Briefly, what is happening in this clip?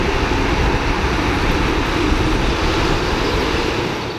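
Steady rushing noise of wind and wheels from drift trikes speeding down an asphalt road, heard on a rider's camera with heavy wind on the microphone.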